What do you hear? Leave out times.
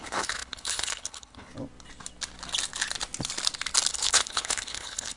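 Plastic wrapper of a Score football card pack being torn open and crinkled by hand.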